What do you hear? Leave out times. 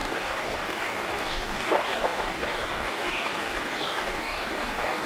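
Woodland stream running over rocks: a steady rushing babble of water.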